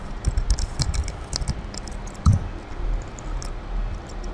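Clicking of a computer mouse and keyboard: a run of small quick clicks, then one louder click about two and a half seconds in.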